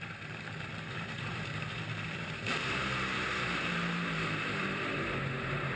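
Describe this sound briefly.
Top Fuel dragster engine idling, heard close up from the car. The sound fades in.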